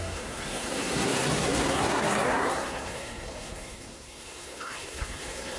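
Small waves washing up over a pebbly, sandy shore and running back, the surf swelling about one and a half seconds in and again near the end.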